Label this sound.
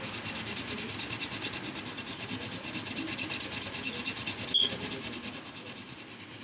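pencil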